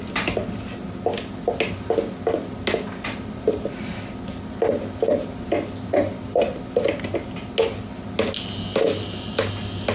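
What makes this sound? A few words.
spoon and pan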